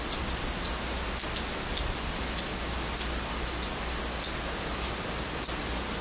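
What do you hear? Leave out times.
Still winter night ambience.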